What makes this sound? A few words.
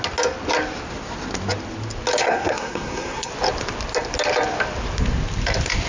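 rotisserie spit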